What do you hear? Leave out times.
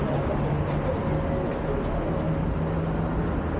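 Road traffic running past, the engines of passing vehicles under a steady rush of noise.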